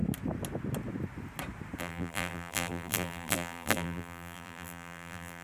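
Claw hammer tapping in the pins of a small nameplate on a timber gate board: about ten sharp knocks at an uneven pace of two or three a second, stopping just after three and a half seconds in.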